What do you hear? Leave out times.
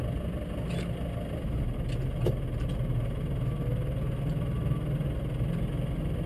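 Engine of a small snow-plough vehicle running steadily at low speed.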